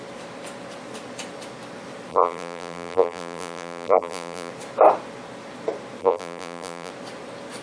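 Chef's knife chopping minced shallots on a cutting board: about seven sharp, unevenly spaced knocks of the blade against the board as the last larger pieces are minced finer.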